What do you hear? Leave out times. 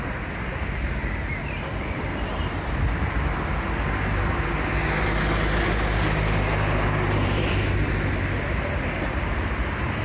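Street traffic: a steady hum of cars.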